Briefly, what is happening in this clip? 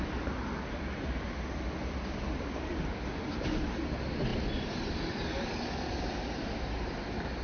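Steady running noise of a moving vehicle, with a deep rumble underneath.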